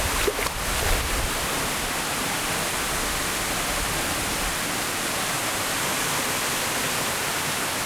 Content warning
A recording of a hidden waterfall amidst forests and rocks in the Scottish Borders, Scotland. On the recording you can hear a waterfall, the sound of splashing water. The recording made on the Zoom h5 handy recorder, the headphones used are Superlux, SanDisk 32 GB card. Regards. Bart.